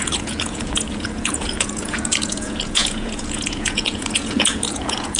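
Close-miked chewing and wet mouth sounds of a person eating rice and curry by hand, with many sharp clicks and smacks. The loudest snaps come about two and a half and four and a half seconds in.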